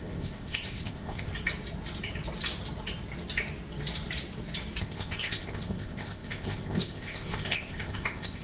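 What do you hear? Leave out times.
Batter-coated chicken pieces frying in oil heated to 350°F, the oil sizzling and crackling.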